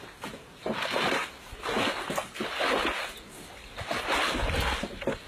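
River water sloshing and splashing as people wade waist-deep and move a bamboo raft frame through it, in repeated swells about once a second.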